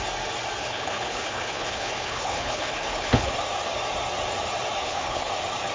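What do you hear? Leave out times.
Festool track saw with its dust extraction running, ripping 5/8-inch cabinet plywood along a guide rail: a steady whir and hiss, with several sharp knocks.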